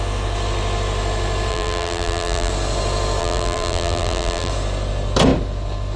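A 2012 Subaru WRX STI's turbocharged flat-four engine idling steadily. About five seconds in, the hood is shut with a single loud slam.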